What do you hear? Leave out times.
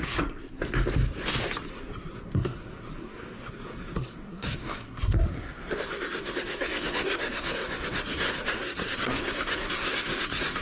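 A dauber brush scrubbing saddle soap lather into a leather work boot, a steady rubbing hiss in long stretches.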